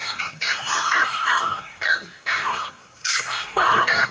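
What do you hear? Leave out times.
A troop of baboons giving loud, rapid alarm barks, many calls overlapping.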